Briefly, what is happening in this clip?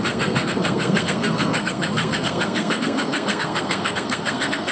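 Live-steam garden-scale Hunslet Waril class locomotive running under steam, its exhaust made audible by a fitted Summerlands Chuffer: a rapid, even chuffing beat over a steady hiss.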